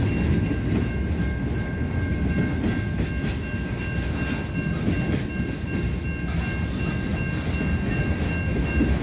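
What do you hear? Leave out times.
A train rolling past at a level crossing: a steady rumble with wheels clattering over the rail joints. Steady high ringing tones from the crossing's warning bell run alongside.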